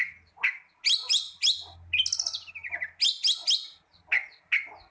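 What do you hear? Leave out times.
Long-tailed shrike singing vigorously.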